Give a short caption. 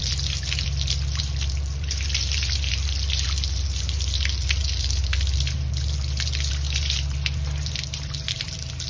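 Water from a garden hose running through a wet Siberian husky's coat and splashing and dripping onto a tiled floor.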